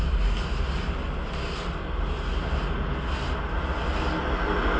Margirio g., Ringaudai, Lithuania - Metal plate fence
A four contact microphone recording of a brand new metal plate fence. Sounds of traffic resonate throughout the fence, as well as some tree branches brushing against it randomly. Recorded with ZOOM H5.